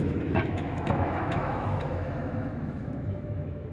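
Steady outdoor city background noise, like distant traffic, with a few faint clicks.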